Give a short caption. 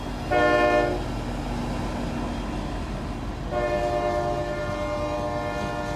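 Norfolk Southern SD60E diesel locomotive approaching and passing, sounding its air horn in the grade-crossing pattern: two long blasts, a short one and a final long one, the last quieter than the first two.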